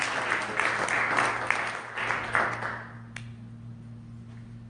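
Congregation applauding, the clapping dying away about three seconds in.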